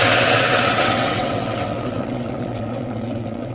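Sauce poured into the hot stainless inner pot of an Instant Pot over sautéed beef and onions, sizzling loudest in the first second and then dying down to a softer sizzle. A steady low hum runs underneath.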